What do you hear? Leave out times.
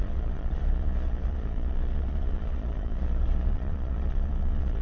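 Semi truck's diesel engine idling: a steady low hum heard inside the cab, with a few light clicks over it.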